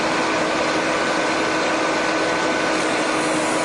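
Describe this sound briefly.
Concrete mixer truck's engine running steadily.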